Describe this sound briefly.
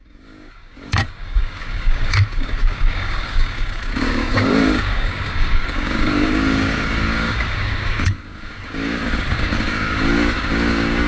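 Dirt bike engine revving up and down while riding a rough singletrack, with clattering knocks from the bike over the trail and brush scraping past.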